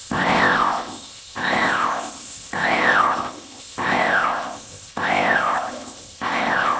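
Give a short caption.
Graco X5 airless paint sprayer spraying.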